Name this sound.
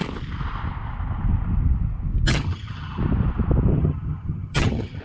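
airgun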